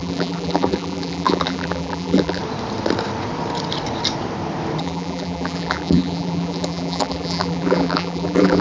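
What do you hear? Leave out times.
Dogs gnawing on elk antlers.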